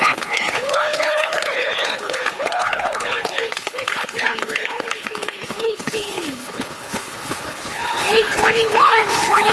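Girls' voices shouting and cheering on passing cross-country runners, high-pitched calls that grow louder near the end, with runners' footsteps on the trail.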